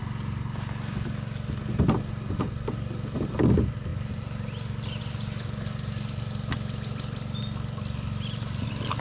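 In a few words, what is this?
fish splashing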